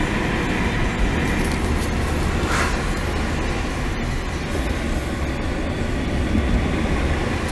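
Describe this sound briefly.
Car driving at road speed, heard from inside the cabin.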